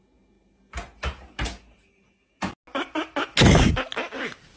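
Three sharp knocks in quick succession, a run of quicker clicks, then one loud bang-like crash a little before the end.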